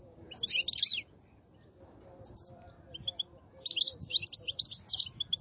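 European goldfinch twittering: quick bursts of bright chirps, loudest in a burst about half a second in and in a dense run from about three and a half seconds in, then scattered single tweets. This is the excited call that trappers play to stir goldfinches and draw them to nets. A steady high-pitched hiss sits underneath.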